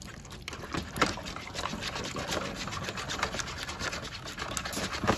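Gravy being poured into broth in a disposable aluminium foil roasting pan: liquid splashing and dripping, with many small clicks and crackles throughout.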